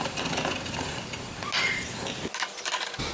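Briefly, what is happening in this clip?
Galvanized steel pipe bars clinking and knocking against their fittings and wooden mounting blocks as they are fitted together by hand: a few scattered, sharp metallic clinks.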